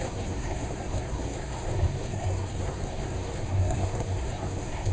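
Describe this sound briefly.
Water pouring and trickling steadily, with a faint steady hum under it.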